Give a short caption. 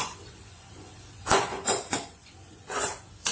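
Metal spoon scraping and knocking against a metal kadai as cooked green beans are stirred, in about eight separate, irregular strokes.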